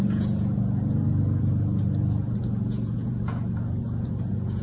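Steady low machine hum, with part of it dropping out about halfway through. Over it come faint scrapes and ticks of a small sculpting tool working the edge of soft epoxy putty.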